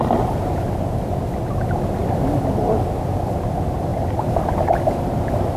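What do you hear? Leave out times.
Water lapping and splashing beside a float tube as a hand works at the surface, with a few sharper splashes.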